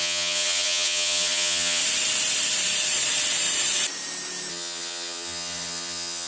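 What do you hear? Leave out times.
Angle grinder with an abrasive cut-off disc cutting through a steel circular saw blade, in several short takes joined by cuts.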